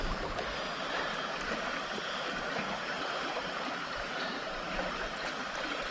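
Shallow river running over rocks: a steady, even rush of flowing water.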